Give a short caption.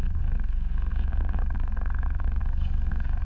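Steady wind rumble buffeting the microphone on a small boat in open, choppy water.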